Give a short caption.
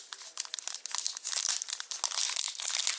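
Foil Pokémon booster pack wrapper crinkling and tearing as hands open it to get at the cards: a dense run of rapid crackles.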